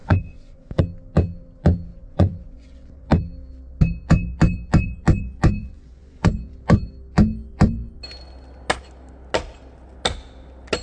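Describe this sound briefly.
Hammer blows on nails and log timber.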